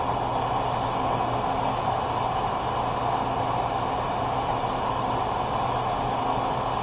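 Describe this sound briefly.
A steady, unchanging noise with a low hum under it.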